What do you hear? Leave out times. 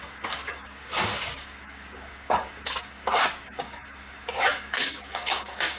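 Plastic shrink wrap being torn and crinkled off a cardboard trading-card box, with the box being handled.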